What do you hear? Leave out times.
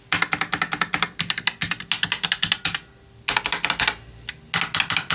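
Fast typing on an Asus ROG Strix Scope RX keyboard with RX Red linear optical switches: rapid, dense key clicks.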